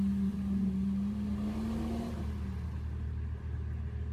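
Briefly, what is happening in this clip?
Nissan Patrol GR diesel engine running steadily in four-wheel drive while wading through a river.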